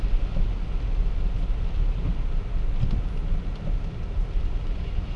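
Road noise inside a Tesla's cabin on a wet highway: a steady low rumble of tyres on wet pavement, with rain on the car and no engine sound.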